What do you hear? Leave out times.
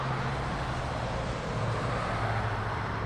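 Steady engine noise from passing vehicles.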